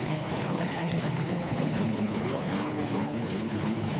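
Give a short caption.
Several small speedway race cars' engines racing around a dirt-track bend. Their overlapping engine notes rise and fall as the drivers ease off and accelerate.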